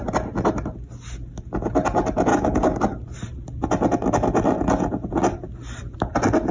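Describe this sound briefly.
A coin scratching the coating off a scratch-off lottery ticket: quick rasping strokes in four bouts, with short pauses between.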